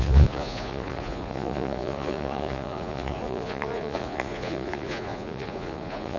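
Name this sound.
street ambience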